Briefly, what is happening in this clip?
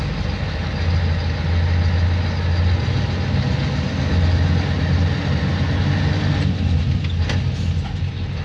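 Mercedes-Benz 3544 tipper truck's heavy diesel engine running steadily.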